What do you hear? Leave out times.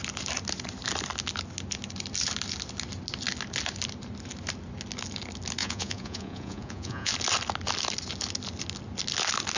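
Foil wrapper of a trading-card pack crinkling and tearing as it is pulled open by hand.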